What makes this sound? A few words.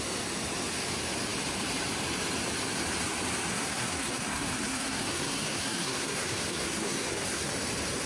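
waterfall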